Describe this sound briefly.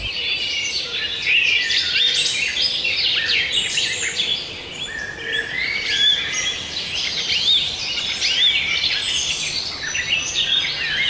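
Several songbirds singing at once, a continuous mix of overlapping chirps and short whistled notes.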